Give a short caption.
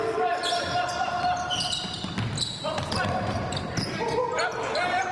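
Basketballs bouncing on a hardwood gym floor during a game, the dribbles and impacts mixed with players' shouts and voices throughout.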